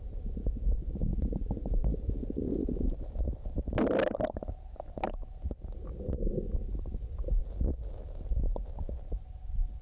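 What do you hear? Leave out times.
Stomach and intestines gurgling and rumbling continuously, picked up by a microphone held against the belly.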